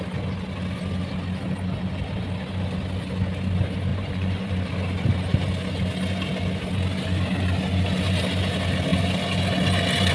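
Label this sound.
combine harvester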